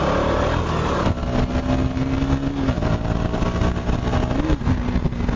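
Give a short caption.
Motorcycle engine running under the rider as the bike pulls away and rides along the street.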